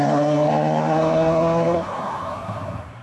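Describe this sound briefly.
Modified Subaru Legacy exhausts, one car after another. First, a 2008 Legacy Spec B's turbocharged flat-four with a turbo-back exhaust accelerates hard, its pitch climbing through each gear and dropping at the shifts. After a short break, a 2005 Legacy GT with an FMS cat-back exhaust is revved while standing.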